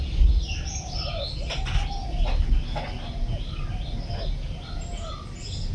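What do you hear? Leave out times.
Birds chirping: a steady run of short high chirps.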